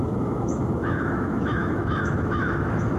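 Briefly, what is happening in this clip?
Birds calling over a steady background hiss.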